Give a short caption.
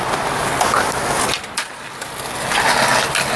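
Skateboard wheels rolling on concrete.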